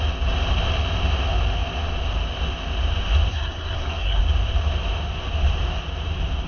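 Wind buffeting the mic of a camera on a moving motorcycle, a heavy uneven low rumble, mixed with the steady drone of the motorcycle's engine at cruising speed.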